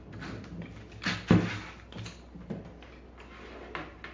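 Scattered knocks and clicks of parts being handled and screwed in while a mitre saw is assembled, the loudest knock about one and a half seconds in.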